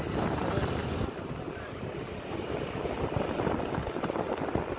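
Heavy wind buffeting on the microphone of a camera filming from a moving scooter, with road and traffic noise mixed in. The wind swamps the recording.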